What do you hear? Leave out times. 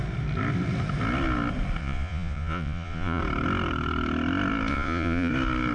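Motocross dirt bike engine heard from on the bike, revving up and dropping back again and again with throttle and gear changes as it rides the dirt track.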